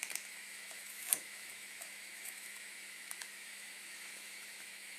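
A few light metal clicks and taps, with one sharper click about a second in, from long-nose pliers handling the small metal tub of a soldering tip cleaner. A steady hiss runs underneath.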